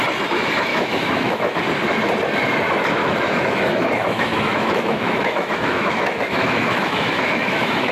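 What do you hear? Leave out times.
WAP-7 electric locomotive's horn sounding as it passes.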